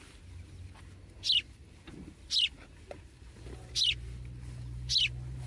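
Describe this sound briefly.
Cow being milked by hand into a steel bucket.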